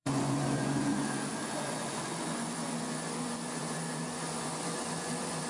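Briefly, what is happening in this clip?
CrossCountry Class 170 Turbostar diesel multiple unit moving past close by, its underfloor diesel engines running with a steady drone under a high hiss.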